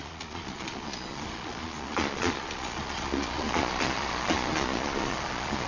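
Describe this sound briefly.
Class 166 Turbo diesel multiple unit running into the platform.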